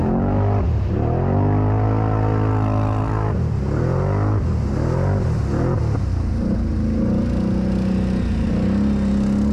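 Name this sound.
ATV engine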